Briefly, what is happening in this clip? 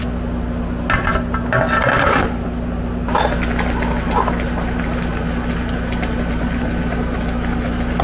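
Metal spoon and utensils clinking and clattering against ceramic dishes and a pot in three short bursts, over a steady low hum.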